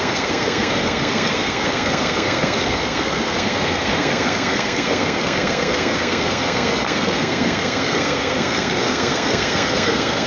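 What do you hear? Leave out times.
River water rushing steadily.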